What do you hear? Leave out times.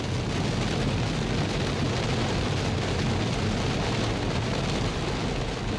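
Rain hitting the roof and windshield of a moving Tesla electric car, heard from inside the cabin as a steady dense hiss, mixed with tyre noise on the wet road.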